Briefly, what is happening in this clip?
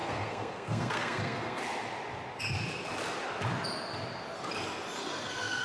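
A squash rally.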